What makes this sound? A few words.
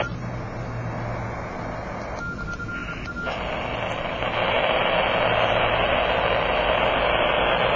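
radio static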